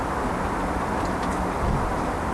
Swaythling, Southampton, UK - 032 At Night